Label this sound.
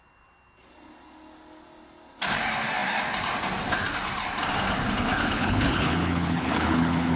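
diesel engine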